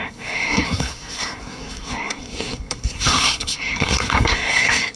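A child's hands opening a hardcover Little Golden Book and turning its pages: soft paper and cover rustling, with a few sharp clicks about four seconds in.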